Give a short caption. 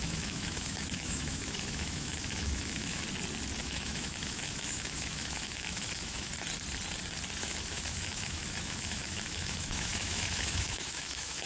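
Steady rain falling.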